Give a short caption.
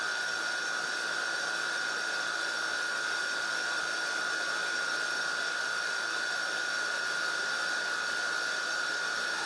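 Hwacheon F1300 friction stir welding machine with its spindle turning the pin tool as it stirs along an aluminium plate.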